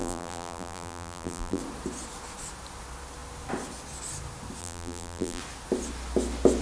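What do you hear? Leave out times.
Marker pen writing on a whiteboard: a run of short, irregular strokes and taps.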